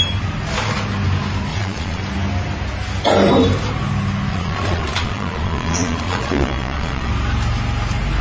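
Bundles of handmade beedis being handled and set down on a wooden tray, with soft taps over a steady low hum. One short, loud sound comes about three seconds in.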